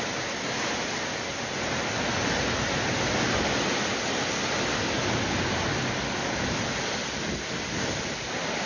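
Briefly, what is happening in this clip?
Derecho winds rushing through trees, with wind buffeting the microphone.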